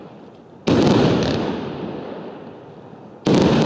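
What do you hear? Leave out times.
A 100-shot fireworks cake with crackling palm effects firing in a fast run of shots and bursts.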